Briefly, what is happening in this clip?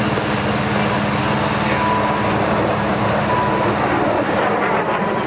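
Jet engines of aerobatic display jets running as the jets manoeuvre overhead: a loud, continuous jet rush with a steady low hum under it.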